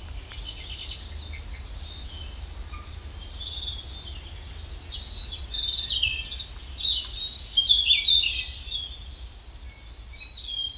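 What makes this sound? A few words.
birds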